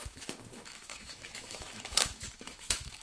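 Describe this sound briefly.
Plastic shrink-wrap crinkling and tearing as it is pulled off a boxed board game: a run of irregular crackles.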